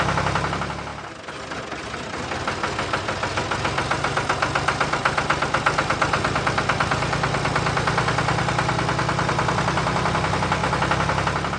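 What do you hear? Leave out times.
Tractor engine running with a steady rapid beat.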